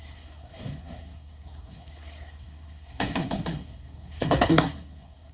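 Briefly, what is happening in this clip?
A plastic cat litter box being scooped and tipped over a bag-lined trash can.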